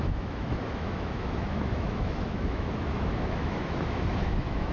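Strong gusting wind buffeting the microphone, over the steady wash of rough sea surf breaking on the shore after a storm.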